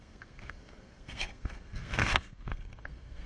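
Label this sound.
camera handling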